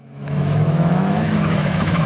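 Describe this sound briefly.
Drift cars sliding in tandem: engines revving up and down over and over, with tires skidding and squealing.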